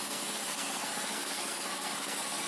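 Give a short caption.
Homemade table circular saw driven by a diesel engine, ripping a long thick wooden plank lengthwise. The engine and blade run steadily and loudly.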